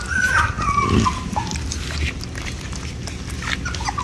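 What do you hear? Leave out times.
Australian Shepherd puppies whining.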